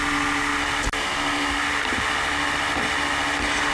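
Steady background hum and hiss, with a single short click about a second in.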